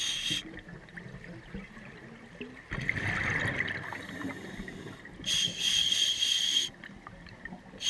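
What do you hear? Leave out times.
Scuba diver breathing through a regulator underwater.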